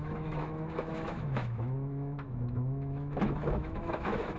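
Ford Fiesta rally car's engine heard from inside the cabin, running at steady high revs, dipping briefly about one and a half seconds in and picking up again. Sharp knocks and clatter sound over it throughout.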